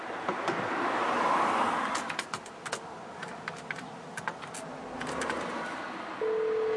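Buttons on a public telephone's metal keypad clicking irregularly as a number is dialled. Near the end a steady telephone ringing tone starts in the line.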